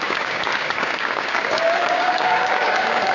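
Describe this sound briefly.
Large theatre audience clapping in a long, steady ovation, with a few scattered voices calling out over the clapping.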